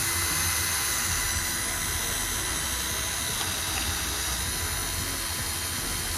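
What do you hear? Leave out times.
Toolntool 21V cordless drill running steadily as it bores a twist bit into the edge of a particleboard plank, cutting through easily.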